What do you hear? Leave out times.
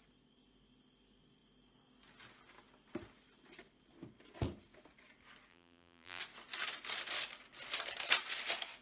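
Hands handling a cardboard sneaker box on a wooden table: knocks and taps of the box, the lid scraping and lifting off, and bouts of paper rustling and crinkling as the sneakers are uncovered.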